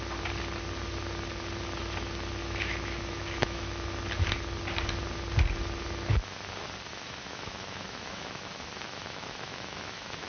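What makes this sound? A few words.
film soundtrack noise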